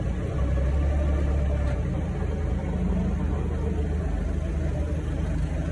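Forklift engine running steadily, heard from inside the enclosed cab, a low drone that swells for a second or so about half a second in.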